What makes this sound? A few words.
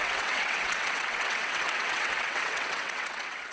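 applause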